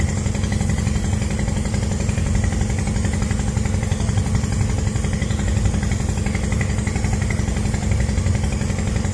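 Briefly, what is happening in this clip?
Steady drone of an engine running at constant speed, with a few faint bird chirps over it.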